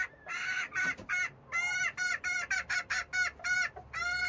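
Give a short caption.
A group of Serama bantam hens clucking and cackling noisily in quick repeated calls.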